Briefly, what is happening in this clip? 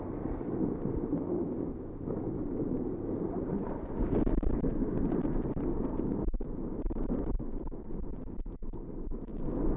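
Wind buffeting the microphone of a camera moving fast down a ski slope: a loud, gusty low rumble.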